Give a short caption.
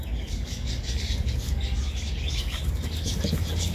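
Rabbits eating pellets and leaves: rapid fine crunching and chewing, with rustling of straw bedding, over a low steady rumble.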